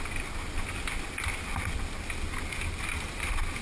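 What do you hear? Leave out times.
Mountain bike ridden fast down a dirt trail, heard from a camera riding on it: a continuous low wind rumble on the microphone.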